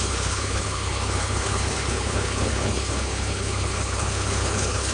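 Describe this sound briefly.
Pressure washer running steadily, a constant low hum under an even spray noise as the water jet is played over a pickup truck's body.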